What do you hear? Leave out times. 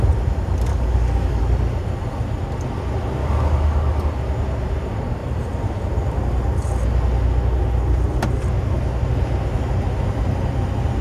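Diesel semi-truck engine running steadily at highway speed, heard from inside the cab as a low drone with road and tyre noise.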